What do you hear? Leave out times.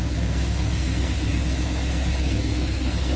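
Square-body Chevrolet C10 pickup's engine idling steadily, its exhaust running through newly fitted down pipes.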